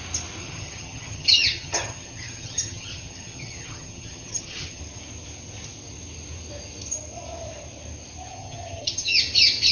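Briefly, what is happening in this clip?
Rose-ringed parakeets calling.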